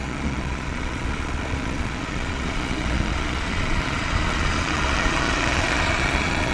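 Steady engine, road and wind noise heard from on board a motorcycle riding slowly through city traffic.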